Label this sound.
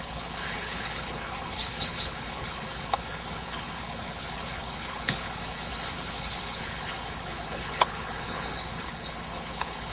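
traffic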